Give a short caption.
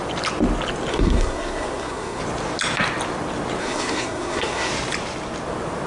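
A wooden spoon scraping and tapping a ceramic plate, with the mouth sounds of eating in between.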